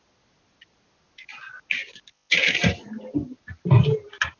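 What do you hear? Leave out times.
Scattered short clicks and knocks, about half a dozen irregularly spaced, with a brief breathy rustle in between, cutting to dead silence between each.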